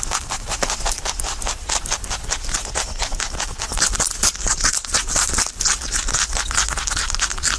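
A rabbit nibbling and crunching a baby carrot close to a microphone: a fast, unbroken run of small crisp crunches.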